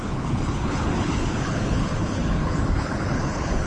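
Aircraft engine noise, a steady even rush with no clear pitch, cutting off abruptly at the end.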